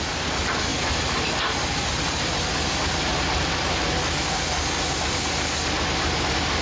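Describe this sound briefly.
Sawmill band saw and its drive engine running steadily, a constant mechanical noise with a low hum.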